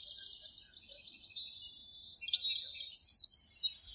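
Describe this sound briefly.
Birdsong: many small birds chirping and twittering at once, with quick rising and falling whistled notes.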